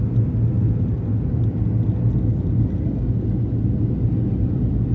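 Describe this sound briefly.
Steady cabin noise of a Boeing 737-700 on final approach: a deep, even drone of its CFM56 jet engines and the rush of air past the fuselage, heard from inside the cabin.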